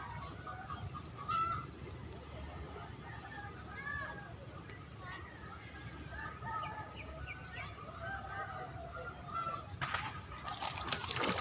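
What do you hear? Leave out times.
Birds calling on and off, over a steady high-pitched hiss.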